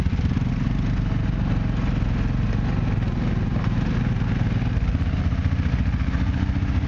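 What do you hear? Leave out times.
ATV (quad bike) engine running steadily at low, even revs, heard close up as a constant low drone, with now and then a faint click or rattle from the machine on the rough track.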